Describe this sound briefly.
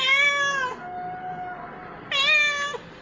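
Domestic cat meowing repeatedly.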